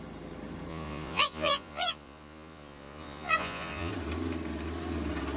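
Farm loader's engine running, heard from inside its cab, picking up and running harder about three and a half seconds in. Four short, sharp squeals that sweep up and down in pitch cut through between about one and three seconds in.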